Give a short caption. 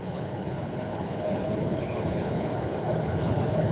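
Konstal 105Na tram set running along the track.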